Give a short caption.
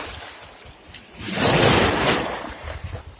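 Small waves splashing against shoreline rocks and the legs of a metal folding chair standing in the water.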